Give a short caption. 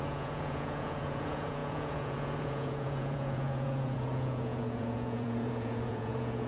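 Nissan 6x6 logging truck's V8 diesel engine running as the truck drives, heard from inside the open cab with road and rattle noise.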